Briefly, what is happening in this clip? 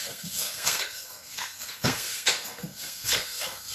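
Bread dough being kneaded by hand on a floured board: irregular soft thumps as the dough is pressed and pushed against the board.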